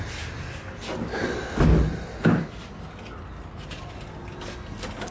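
Two heavy thuds about half a second apart, a Holden Calais sedan's door being shut, among lighter clicks and handling noises as people get into the car.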